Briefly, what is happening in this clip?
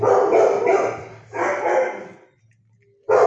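Dog barking in two bouts of several barks each, with a short pause between them.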